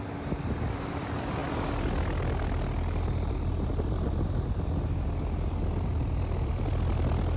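1987 Carrier Round One condenser unit running: its fan and Carlyle reciprocating compressor make a steady, deep machine rush. It grows louder and heavier with the camera held close over the fan's discharge grille, then drops away just before the end.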